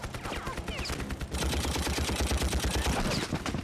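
Sustained rapid machine-gun fire with bullets striking dirt. It grows heavier and denser about one and a half seconds in.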